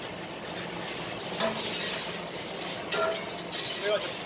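A metal pot and utensils clink and knock against the rim of a large soup pot as food is tipped in, with several sharp metallic strikes in the second half. Under them runs a steady background din with voices.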